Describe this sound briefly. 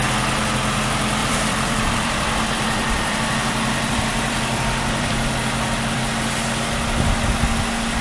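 Diesel engine of a New Holland tractor running at a steady, even speed.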